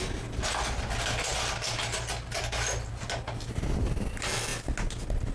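A laptop being handled and slid across a work mat: a sharp click at the start, a run of light clicks and rubbing, and a louder knock about four and a half seconds in, over a low steady hum.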